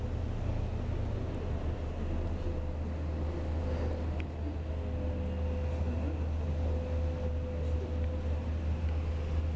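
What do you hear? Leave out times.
Cabin noise inside a moving battery-electric city bus: a steady low rumble with a thin steady whine above it and a hiss of tyres on the wet road.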